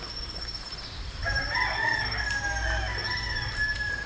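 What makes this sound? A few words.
rooster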